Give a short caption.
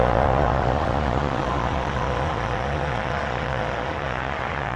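Airbus A319 with two CFM56 jet engines on final approach, heard from the ground as a steady, broad jet rumble.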